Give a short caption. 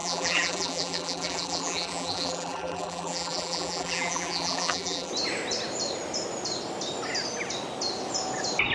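Dawn chorus of songbirds.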